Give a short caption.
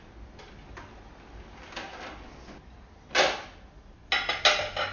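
Ceramic plates and bowls knocking and clinking as they are set down and stacked in a plastic crate: a series of separate clatters.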